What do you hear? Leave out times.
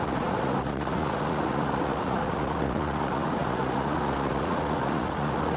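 Steady road noise inside a car's cabin at highway speed: an even rush of tyres and wind with a low engine hum underneath.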